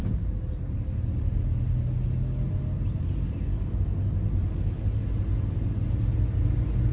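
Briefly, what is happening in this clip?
Cabin rumble of a moving Ford Aspire car on paved road: a steady low drone of engine and tyres.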